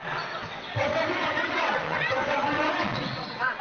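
A basketball being dribbled, bouncing on a hard court floor, under the voices and shouts of players and spectators in a large covered court. Two short squeaks come about midway and near the end.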